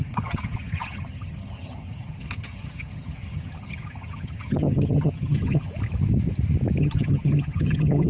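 Splashing and sloshing in shallow muddy water, quiet at first, then from about halfway through a run of quick irregular splashes as bare hands grab at fish stranded in the puddle.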